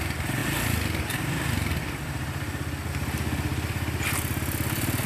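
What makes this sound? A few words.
motorcycle engine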